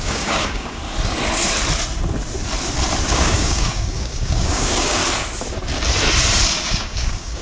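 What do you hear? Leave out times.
Wind rushing over the microphone of a camera carried by a moving snowboarder, a loud low rumble, with the snowboard's edges scraping and hissing over packed, groomed snow in repeated surges as it carves turns.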